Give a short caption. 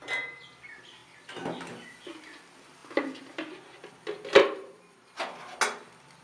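Domestic chickens clucking.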